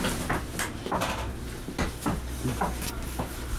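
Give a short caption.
Irregular knocks and taps on wood as puppies clamber against the wooden boards of their pen, about a dozen in all.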